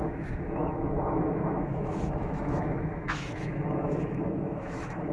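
Wind blowing across the microphone with a steady, distant engine drone underneath and small waves lapping at the shore.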